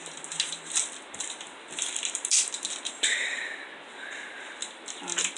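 Foil Pokémon card booster pack crinkling and tearing as it is worked open by hand, with scattered crackles and one sharp snap about two and a half seconds in.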